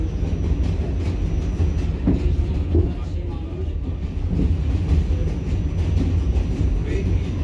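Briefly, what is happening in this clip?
R46 subway car running along the track, heard from inside the car.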